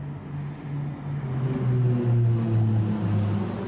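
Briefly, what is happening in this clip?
Small propeller airplane taking off and passing by.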